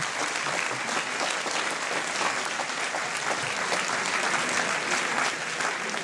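Audience applause filling a large auditorium, steady throughout and starting to thin out near the end.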